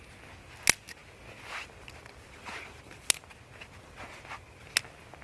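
Dry twigs snapped by hand into kindling, giving three sharp cracks (about half a second in, midway and near the end), with the softer rustle of sticks and dry leaves being handled in between.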